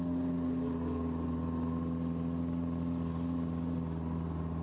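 Jeep engine running at a steady pitch while the vehicle drives, heard from on board.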